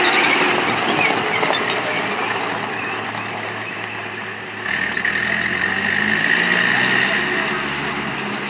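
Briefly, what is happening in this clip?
A wheeled armoured car's engine running as it drives across gravel.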